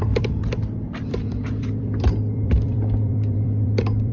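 Handling noise from a hand-held phone being moved: light rubbing and clicks, with two sharp knocks a moment after two seconds in, over a steady low hum.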